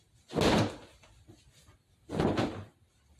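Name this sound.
thump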